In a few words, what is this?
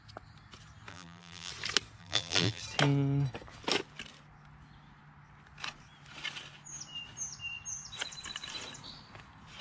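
circular saw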